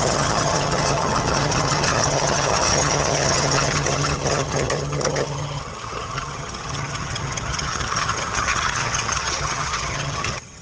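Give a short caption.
A small 16mm-scale live-steam locomotive running along garden track, steam hissing and running gear rattling.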